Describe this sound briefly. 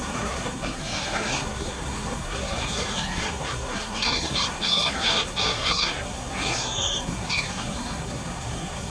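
Birds calling in rapid runs of short, repeated calls.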